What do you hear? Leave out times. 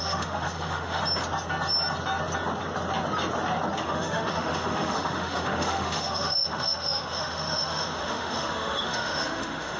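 Hitachi EX270LC-5 excavator's diesel engine running steadily.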